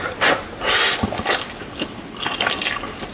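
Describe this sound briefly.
A person eating a mouthful of instant ramen noodles: several short, noisy slurps with chewing in between.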